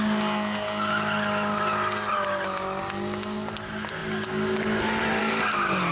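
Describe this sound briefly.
Small hatchback's engine revving hard and held high while its tyres squeal and spin, the pitch dropping briefly and climbing again several times as the car spins donuts.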